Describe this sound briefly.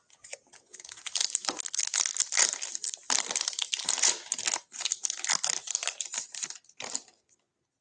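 A baseball-card pack's wrapper crinkling and crackling as it is handled and torn open.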